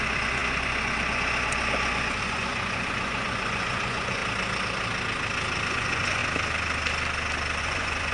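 Telehandler's diesel engine running steadily while it holds the boat slung from its boom.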